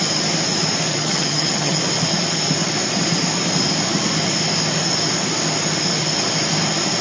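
Steady chorus of night insects, a continuous high-pitched trilling over a low steady hum.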